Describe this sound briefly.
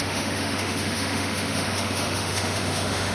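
Heavy-duty wheat cleaning machine running.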